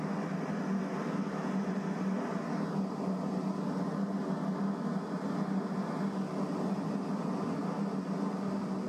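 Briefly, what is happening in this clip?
Boat's engine running steadily underway, a loud, even drone with a strong low hum.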